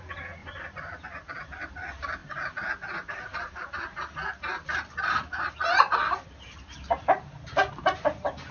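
Chickens clucking: a quick, even run of short clucks, about four or five a second, that grows louder for a moment, then a few separate, sharper clucks near the end.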